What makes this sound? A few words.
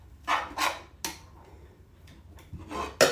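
tongs and pan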